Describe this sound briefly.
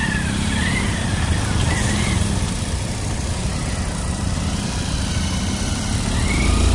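Motorcycle engine running steadily while riding slowly over a muddy, rutted dirt road.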